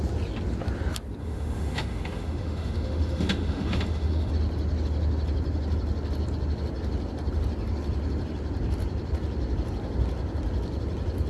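Low, steady hum of a boat motor running as the boat moves slowly, with a few light clicks and knocks about one and three seconds in.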